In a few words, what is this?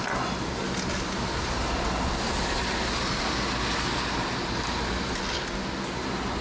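mould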